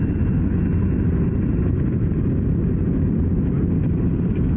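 Yanmar rice combine harvester's diesel engine running steadily, a constant low drone.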